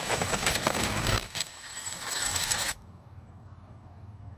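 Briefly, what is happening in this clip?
Walkera QR X350 Pro quadcopter crashing.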